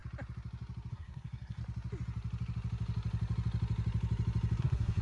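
Bajaj Dominar's single-cylinder engine running with a steady, rapid pulsing beat. It gets gradually louder from about two seconds in as throttle is fed to drive the bogged-down bike out of mud.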